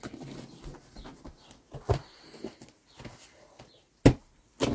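Hands patting and pressing rounds of bread dough flat on a cloth-covered table, with soft rustling and a few short sharp slaps or knocks, the loudest about four seconds in.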